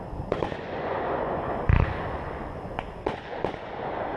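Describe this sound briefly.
Backyard aerial fireworks going off.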